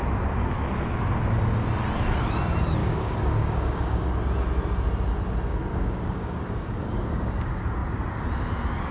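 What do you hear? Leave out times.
GEPRC Cinelog 35 FPV drone's motors and propellers whining in the distance, the pitch wavering up and down with the throttle, over a steady low rumble of wind on the microphone.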